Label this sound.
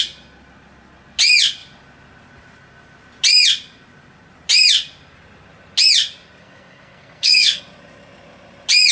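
parakeet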